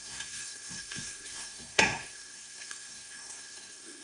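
Wooden spatula stirring and scraping grated coconut and chopped vegetables in a non-stick pan over a faint sizzle, with one sharp knock about two seconds in. After that the stirring stops and only the faint sizzle remains.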